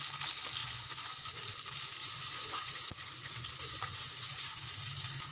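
Sliced onion sizzling steadily in hot oil, ghee and cumin seeds in a frying pan as it is stirred with a spatula. A low hum runs underneath, and there is a single sharp click about three seconds in.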